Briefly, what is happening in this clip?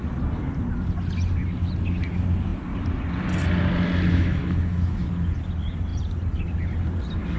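Outdoor ambience: a steady low drone, with faint bird chirps scattered through it.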